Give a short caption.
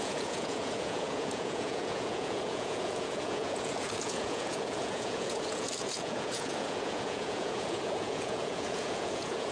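Small wood campfire being fed pine needles and twigs by hand, giving a few short sharp snaps and crackles.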